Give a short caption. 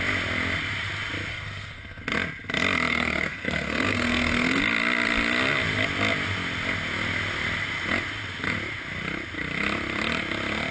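Dirt bike engine running hard as the bike is ridden over a dirt trail, its pitch rising and falling with the throttle, heard from a helmet-mounted camera.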